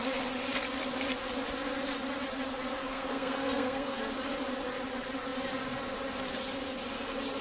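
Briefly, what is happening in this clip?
Honey bees buzzing around their open hive as its combs are taken for honey: a steady, even drone with a low hum and a higher overtone.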